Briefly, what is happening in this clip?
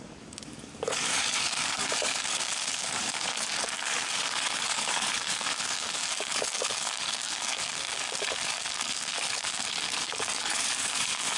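Butter sizzling and spitting with sharp pops as it melts and foams in a wok over a wood fire.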